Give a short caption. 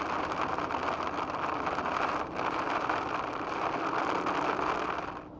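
Toyota Land Cruiser FZJ80 driving at highway speed on a wet road in rain: a steady rushing of tyres on wet pavement and rain, heard from the cabin.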